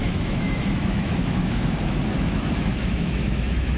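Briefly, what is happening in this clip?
Road traffic of motor scooters and cars, their engines running steadily as they pull away in a crowd.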